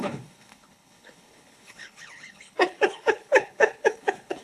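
A brief thump as the scratching mat is flipped over, then near the end a rapid run of short animal calls, about four a second, each dropping a little in pitch.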